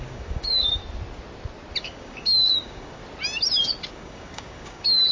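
Small finches calling: short, high chirps that drop slightly in pitch, repeated about every two seconds, with a quick twittering phrase near the middle.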